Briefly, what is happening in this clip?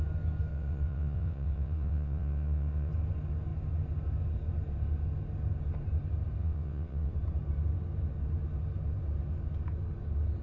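Airbus A310-300 cabin noise heard from a window seat beside the engine during the descent: a steady low rumble of engines and airflow.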